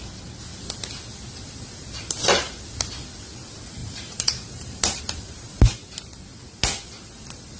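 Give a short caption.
Mustard seeds spluttering in hot oil in a pan as they temper.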